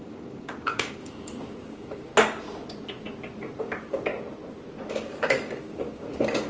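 Makeup containers and brushes clicking and clattering against a bathroom counter as they are picked up and set down: a run of irregular sharp knocks that starts about half a second in.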